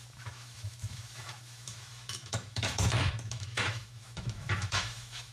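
Rustling and small clicks of a lapel microphone and its cable being handled and set down, the loudest knock about two and a half seconds in, over a steady low hum.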